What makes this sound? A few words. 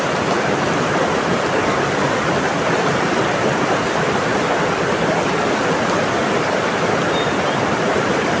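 river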